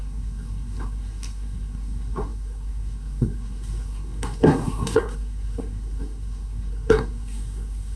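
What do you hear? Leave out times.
Melt-and-pour soaps being handled, making a few light knocks and taps.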